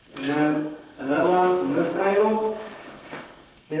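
A man's voice making two drawn-out sounds without clear words, the first about a second long and the second, longer one rising slightly in pitch.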